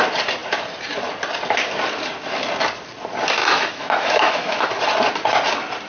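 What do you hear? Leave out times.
Whole wheat flour being scooped by hand from a paper flour bag with a measuring cup: the paper bag rustling and utensils scraping and clinking against plastic cups and a bowl, in an irregular run of small knocks and scrapes.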